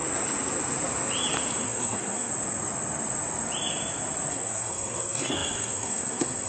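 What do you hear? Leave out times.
A steady, high-pitched drone of insects in the trees, faint.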